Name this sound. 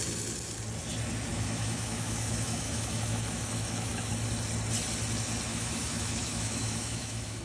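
frying food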